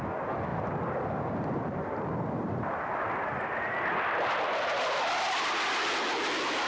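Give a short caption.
Panavia Tornado jet with its twin RB199 turbofans in afterburner making a low pass: a low rumble.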